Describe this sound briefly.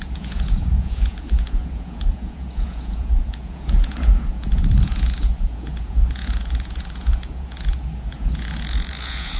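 Carp fishing reel ticking in rapid runs of clicks while the rod is bent under the pull of a hooked carp.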